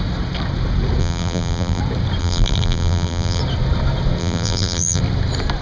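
Water splashing along the hull of a Sunfish sailboat under way, with steady wind rumble on the microphone. A quick run of small clicks comes a little under halfway, and a few short high squeaks come near the end.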